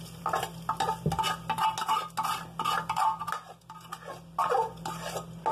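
A plastic ladle scraping fried garlic and onion out of a small metal pan into a pot of cooked lentils: irregular scrapes and clicks of utensil against metal, with a few sharper knocks near the end.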